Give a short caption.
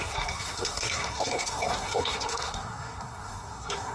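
Crowberry juice dripping and trickling from a hand-squeezed stainless steel potato-ricer-style press into a steel cup below: irregular drops with short pitched plinks.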